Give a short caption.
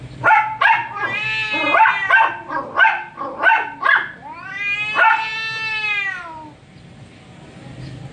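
Two cats caterwauling in a standoff: three long, drawn-out yowls that rise and fall in pitch.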